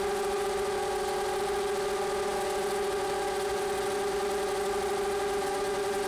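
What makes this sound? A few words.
drone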